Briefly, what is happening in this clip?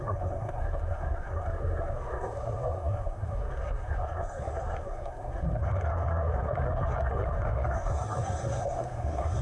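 Scuba diving heard from underwater: a steady low muffled rumble.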